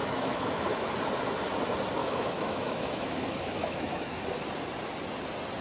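Shallow forest stream rushing over rocks in a small cascade: a steady hiss of running water, easing a little about three and a half seconds in.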